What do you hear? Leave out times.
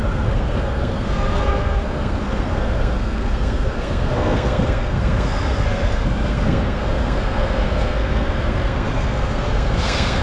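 City traffic noise with a steady low rumble of wind on the microphone of a moving bicycle.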